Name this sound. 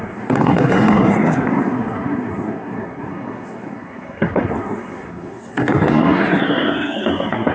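fireworks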